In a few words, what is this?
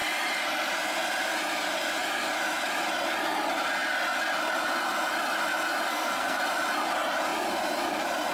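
blowtorch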